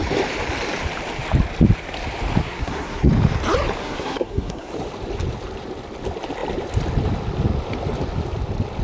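Wind buffeting the microphone, with clothing rubbing and bumping against it in irregular low thumps and rustles, over surf washing on the rocks.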